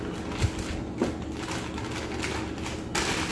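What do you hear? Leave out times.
A paper-and-plastic packet of dry cake mix being handled and emptied into a stainless steel mixing bowl: rustling and crinkling in bursts, with a few light knocks.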